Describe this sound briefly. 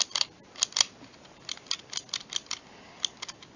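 Scattered sharp plastic clicks and clacks of a LEGO pistol being handled and its mechanism worked.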